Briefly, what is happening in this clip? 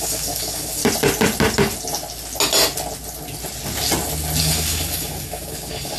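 Washing up at a kitchen sink: dishes clink and clatter.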